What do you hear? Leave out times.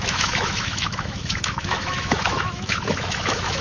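Seawater splashing and lapping at the shore, with many short sharp splashes over a steady low rumble of wind on the microphone.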